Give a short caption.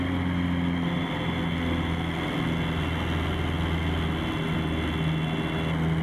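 Engine and propeller of a light high-wing plane in flight, heard from inside the cockpit: a loud, steady drone whose low note shifts slightly now and then.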